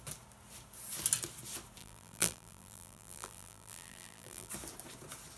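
A knife slitting the tape on a cardboard box and scraping the cardboard: a series of short scrapes and sharp clicks, the loudest about two seconds in, over a steady low hum.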